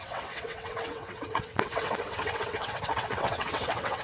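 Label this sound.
singing bowl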